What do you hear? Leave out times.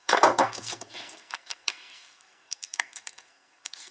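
Small scraping and handling noises of a knife working at the slits in a plastic bottle cap.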